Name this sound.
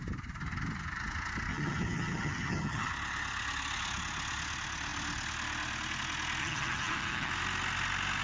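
tractor engine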